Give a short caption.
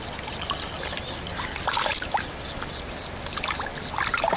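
Shallow muddy water splashing and sloshing in scattered, irregular bursts as hands grope for fish and drop them into a plastic basin.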